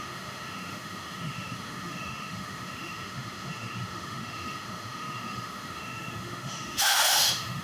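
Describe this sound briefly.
NJ Transit ALP-46A electric locomotive standing at the platform, giving a steady high whine over a low rumble.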